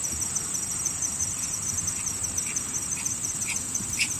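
Insects in the grass trilling: a steady, high-pitched chorus with an even, rapid pulse, over a low rumble.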